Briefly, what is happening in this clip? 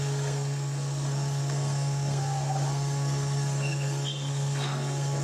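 Steady drone of a milking parlour's milking system, a low hum with a whining overtone that holds unchanged, as the vacuum pump runs for the milker units.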